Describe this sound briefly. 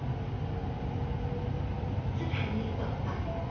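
Inside an SRT Red Line electric commuter train as it moves off along an elevated track: a steady low rumble of the running train, with faint whining tones rising slowly as it picks up speed.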